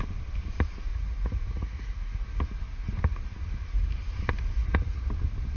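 Wind buffeting the microphone as a steady low rumble, with irregular light clicks and taps scattered through it, roughly one or two a second.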